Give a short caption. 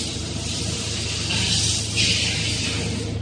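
A high hissing noise that swells and fades several times.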